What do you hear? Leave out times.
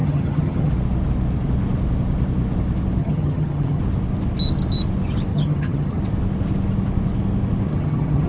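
Steady engine drone and tyre-on-road noise of a vehicle cruising at an even speed, heard from inside the cab.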